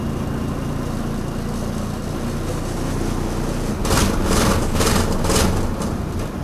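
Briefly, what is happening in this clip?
1978 Berliet PR100 MI city bus's MIPS diesel engine running steadily as the bus drives.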